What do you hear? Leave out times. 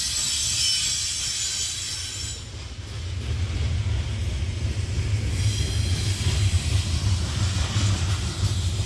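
Hopper cars of a long CSX freight train rolling past close by.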